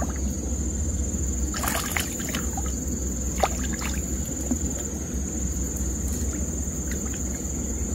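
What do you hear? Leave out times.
Insects chirring in one steady, unbroken high-pitched drone, with a handful of short knocks scattered through.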